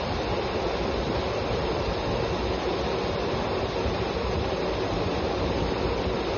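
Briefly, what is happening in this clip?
Automatic cotton candy vending machine running: a steady rushing whir from its spinning head as the arm winds cotton candy onto a stick.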